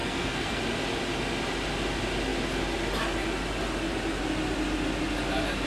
MetroM2 inside from_Riponne_to_CHUV
SCHOEPS MSTC 64 U, Sonosax préamp Edirol R09
by Jean-Philippe Zwahlen